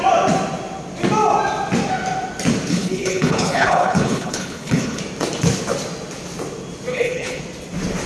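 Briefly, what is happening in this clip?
Players shouting calls to each other during a basketball game, their voices echoing under a large roofed court.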